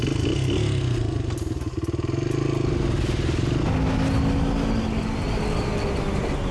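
Motorcycle engines running while riding, heard steadily throughout: first a small dirt bike on a trail, then a sport bike on the road.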